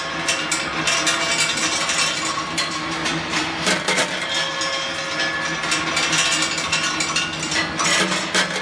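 Hot steel balls clanking irregularly against steel as they roll along the chute and through the rotating quenching drum, over the steady hum of the drum's geared electric drive.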